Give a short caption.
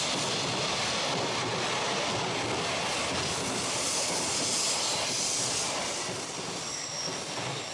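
JR Freight container train with an EF200 electric locomotive passing close by: a loud, steady rumble and clatter of the container wagons' wheels on the rails, with a few brief high wheel squeals as the train rounds the curve.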